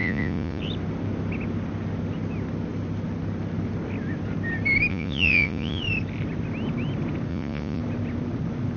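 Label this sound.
bird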